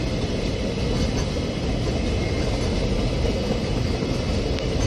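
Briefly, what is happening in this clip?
Container wagons of a freight train rolling past: a steady rumble of steel wheels on rail, with a couple of sharp ticks.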